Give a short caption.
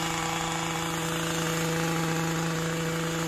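Small petrol engine of a long-shaft hedge-cutting tool running steadily at high revs as it is worked along a hedge.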